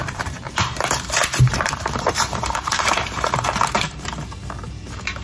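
Crinkling and rustling of a clear plastic bag being handled, with irregular small clicks and taps as the replacement faucet parts inside are sorted out.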